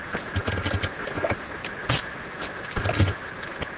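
Computer keyboard being typed on: irregular key clicks as a command is edited and entered, with a couple of heavier, lower key strikes, the loudest about three seconds in.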